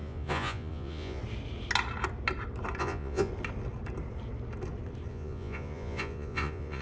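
Irregular metallic clicks and clinks of a ratchet and socket snugging up a bolt on the kickstart ramp of an aluminium Lambretta chain case cover, over a steady low hum.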